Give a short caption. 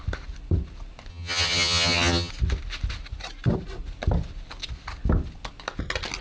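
A deck of tarot cards being shuffled and handled.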